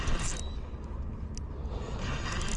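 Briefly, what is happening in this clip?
Spinning reel working against a hooked carp.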